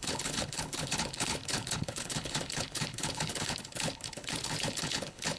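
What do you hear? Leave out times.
Manual typewriter keys clattering in quick, irregular strokes as the text is typed out.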